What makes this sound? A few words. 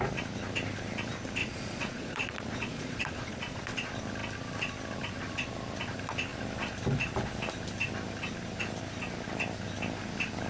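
ticking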